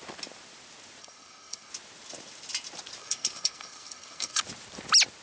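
Electrical wires being handled and twisted together by hand overhead: scattered light clicks and rustles, with one short, louder squeak falling in pitch near the end.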